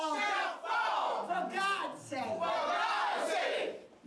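A woman preacher shouting loudly in impassioned, wordless or unintelligible exclamations, in long, strained phrases whose pitch rises and falls.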